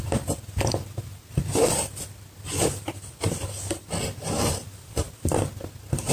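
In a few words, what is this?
cross-stitch thread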